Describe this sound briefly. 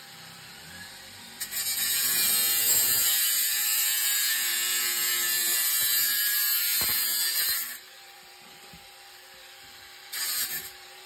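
Angle grinder with a cutting disc cutting through a boiler flue pipe in three runs.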